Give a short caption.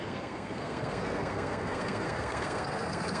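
Gauge 1 model trains running on the layout track, wheels rumbling on the rails.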